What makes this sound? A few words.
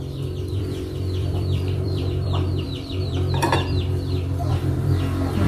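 bird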